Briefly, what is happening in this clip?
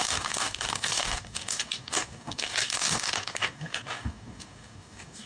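Foil Pokémon booster-pack wrapper crinkling and being torn open.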